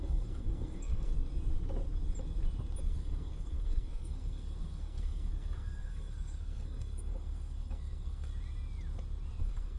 Fisksätra Marina - Au vent sur le Ponton